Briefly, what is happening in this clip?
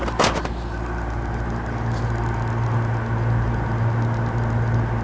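Amana PTAC through-the-wall air conditioner running steadily, its blower giving a continuous airflow noise over a low electrical hum.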